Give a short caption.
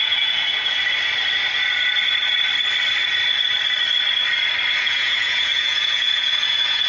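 OO gauge model diesel locomotive running slowly along the track: a steady whir and rattle of its small motor and gears, with a constant high whine and one sharp click late on.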